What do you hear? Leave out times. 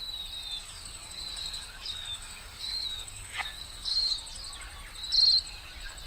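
Small birds calling.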